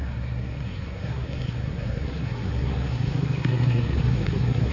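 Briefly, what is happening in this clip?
Two large touring motorcycles riding slowly past.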